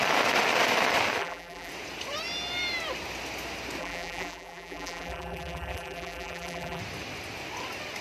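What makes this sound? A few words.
rain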